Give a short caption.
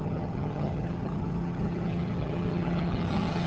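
A small boat's engine runs steadily, growing louder.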